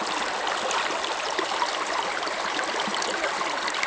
slow water
slow flowing water recording with Zoom H4n